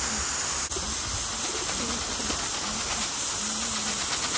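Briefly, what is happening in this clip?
Steady hiss of water spraying from a hose over a pigeon loft, with pigeons cooing.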